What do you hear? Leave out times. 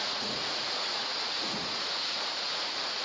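Vedikettu fireworks: firecrackers bursting so fast that the cracks run together into a loud, unbroken crackle, with many deeper single bursts standing out through it.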